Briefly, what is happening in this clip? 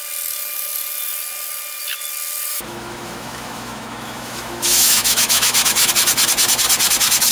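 Abrasive pad scrubbed back and forth over a flat steel spatula blade.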